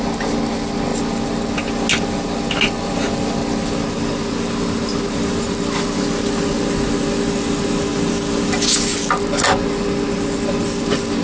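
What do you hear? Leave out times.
A few light clicks and taps of a silicone brush and a slotted spatula against a nonstick pan.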